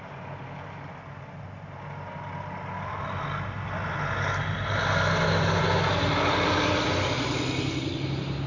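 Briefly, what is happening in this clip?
Road traffic passing close by on asphalt.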